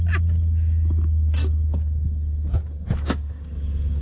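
A Lexus 1UZ-FE V8 in a Toyota Hilux runs with a steady low drone, heard from inside the cab while the truck is driven. Several sharp clicks and knocks of the cab rattling sound over it, a few of them close together about three seconds in.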